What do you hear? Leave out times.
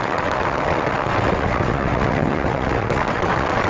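Batteria alla bolognese, a long chain of firecrackers strung over the street, going off in a dense, unbroken rattle of rapid bangs.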